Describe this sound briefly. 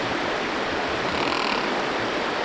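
Shallow river running over a stony bed.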